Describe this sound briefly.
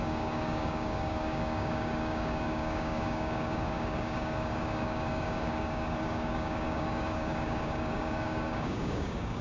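2024 Bajaj Pulsar NS125's single-cylinder engine held flat out near top speed, a steady, unchanging engine note with wind rush.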